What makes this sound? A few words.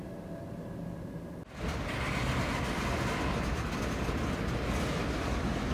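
freight train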